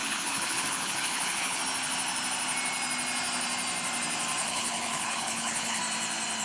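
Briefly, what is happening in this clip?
Eurocopter AS 365 Dauphin helicopter on the ground with its twin turboshaft engines and main rotor running. The turbine whine falls slowly and steadily in pitch as the engines wind down.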